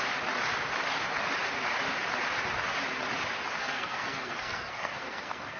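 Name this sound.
crowd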